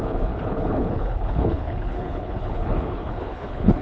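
Wind buffeting a helmet-camera microphone, mixed with water rushing past an RS600FF sailing dinghy under way. A single sharp knock sounds near the end.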